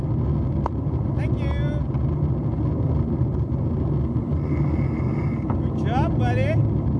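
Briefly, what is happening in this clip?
Steady rumble of wind buffeting the microphone and bicycle tyres rolling over a gravel trail during a ride.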